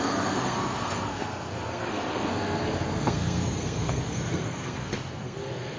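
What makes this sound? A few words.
vehicle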